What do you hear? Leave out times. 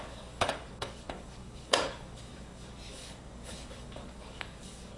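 Plastic hinge-cover bezel of a Dell Inspiron 1520 laptop being pressed back into place by hand: a series of sharp, irregular plastic clicks and snaps as its tabs seat in the case, with some rubbing of plastic between them, over a steady low hum.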